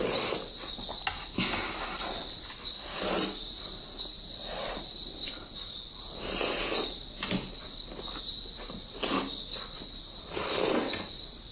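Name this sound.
eating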